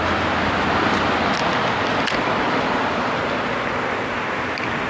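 A single short, sharp pop about two seconds in: a converted fully automatic paintball gun dry-firing on regulated CO2 at about 84 PSI, with no ammunition loaded. Steady traffic and outdoor noise underneath.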